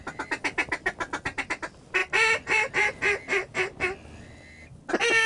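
A mallard duck call blown in a string of hen quacks. A quick run of short quacks comes first, then a slower string of about five longer quacks, then a loud run of quacks starting near the end.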